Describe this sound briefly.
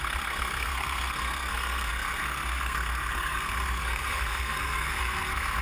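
Go-kart engine running under load at speed, heard from a camera mounted on the kart, with a dense rushing noise over a low rumble.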